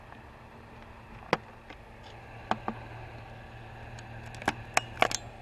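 Handling noise from a plastic light-up makeup mirror: a few sharp clicks and taps as it is held and turned, most of them bunched near the end, over a steady low hum.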